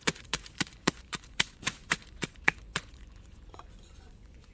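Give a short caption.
Wooden pestle pounding shallots in a plastic bag on a stone slab to crush them open.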